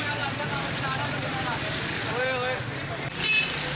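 A motorcycle engine runs steadily close by, under the overlapping chatter of a crowded market street.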